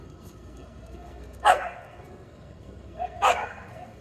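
A dog barks twice, two short barks about a second and a half apart, over steady low background noise.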